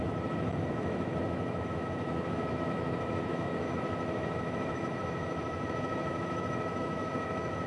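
Bell JetRanger turbine helicopter in cruise flight, heard from inside the cockpit: steady engine and rotor noise with a steady high whine over it.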